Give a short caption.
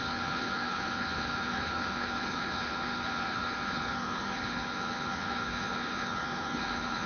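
Electric hair clipper running with a steady buzz as it cuts a fade into short hair.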